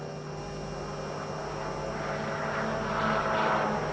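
Volvo 240 Turbo Cup race cars running on the track, their engine sound swelling as a car comes past about three seconds in, over a steady electrical hum.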